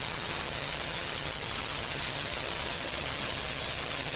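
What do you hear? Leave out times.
Steady, even rush of falling water from the cascades of the Kuang Si waterfall.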